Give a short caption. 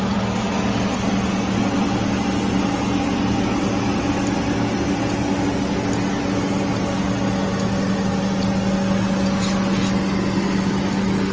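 Steady electrical hum with a rushing fan-like noise from the powered control cabinet of a Biglia B 750 CNC lathe, its transformer and drives energised.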